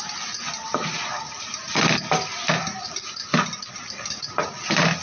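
A wooden spatula stirring prawns in a nonstick frying pan: irregular scraping and knocking strokes against the pan, the strongest about two seconds in and near the end.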